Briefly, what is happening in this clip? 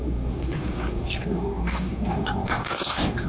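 A person biting and chewing a crisp empanada close to the microphone: irregular crunches and mouth sounds.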